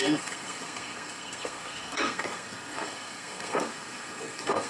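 Kitchen dishes and utensils clinking and knocking as catfish pieces are dipped in an egg bowl and set on the grill: four short knocks, the first the loudest, over a faint steady hiss.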